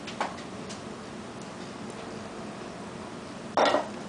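A few light ticks of a pastry brush against a small glass bowl of egg-yolk glaze, then one loud clack near the end as the glass bowl is set down on the counter.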